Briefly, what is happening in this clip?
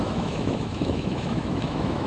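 Small sea waves washing onto the shore.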